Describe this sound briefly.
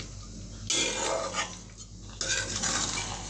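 Metal spatula scraping and knocking against a metal karai while stirring thick chicken kosha.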